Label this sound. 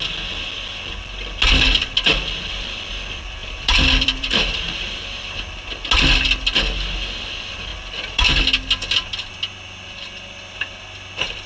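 post driver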